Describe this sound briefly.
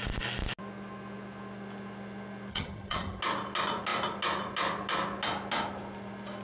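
Drill press motor running with a steady hum while a hole saw cuts into wood in short loud bursts, including a quick run of about ten pulses.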